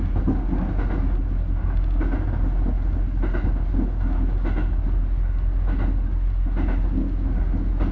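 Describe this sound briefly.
Sea Side Liner diesel train running along the track, heard from the driver's cab: a steady low rumble, with the wheels clicking over rail joints again and again.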